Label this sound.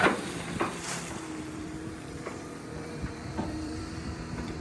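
vehicle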